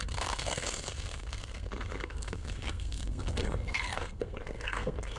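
Close-miked ASMR eating: crunchy bites into a battered corn dog and chewing, with crisp crackling throughout.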